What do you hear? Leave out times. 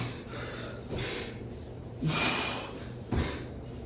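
A man breathing hard during dumbbell sit-ups.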